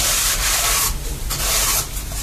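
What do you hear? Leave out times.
A wide paint brush sweeping dust and grit across wooden stair treads, its bristles brushing over the wood in quick repeated strokes. A few knocks come in among the strokes.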